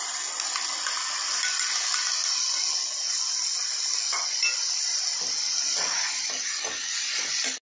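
Chopped tomatoes, onions and ginger sizzling in butter in a kadhai, stirred with a spatula that clicks and scrapes against the pan. The sound drops out abruptly just before the end.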